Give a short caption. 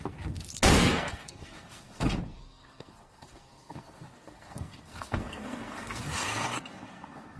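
Rustling and jostling of people moving inside a car.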